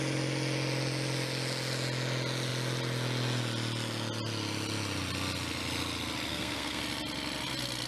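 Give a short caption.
Modified pulling tractor's diesel engine running hard at high, steady revs under the load of the pulling sled.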